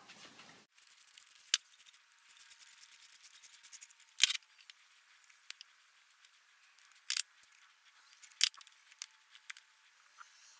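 Light clicks and sharp taps of hands and small hardware on an outboard's ignition wiring: a quick run of small clicks for a few seconds, then several separate sharp clicks.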